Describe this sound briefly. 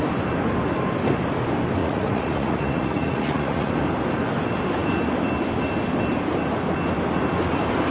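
BNSF grain train's covered hopper cars rolling past on the rails: a steady noise of steel wheels on track.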